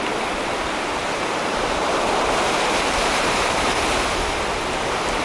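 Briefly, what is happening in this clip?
Sea surf: a steady rush of waves washing onto the beach.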